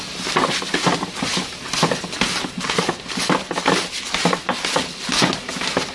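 Chicken pieces tossed and pressed fast by hand in a plastic basin of flour: irregular dull thumps, a few a second. This is the third flour dredging, done at speed to give the fried chicken a crinkly crust.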